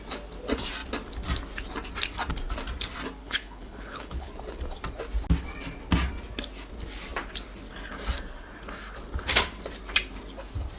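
Close-miked eating sounds: wet chewing and mouth smacks over soft khichuri and chicken, with fingers squishing the food in a steel tray. Many sharp clicks throughout, one noticeably louder late on.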